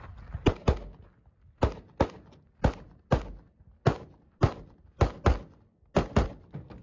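About a dozen gunshots from a long gun, fired mostly in quick pairs (double taps) roughly half a second to a second apart, stopping about six and a half seconds in.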